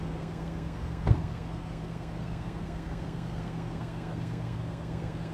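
A steady low mechanical hum over a constant hiss, with a single short sharp knock about a second in.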